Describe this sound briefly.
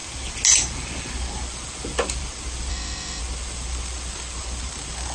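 Four short, sharp clicks of steel surgical instruments (a needle holder and tissue forceps) handled over a suture practice pad.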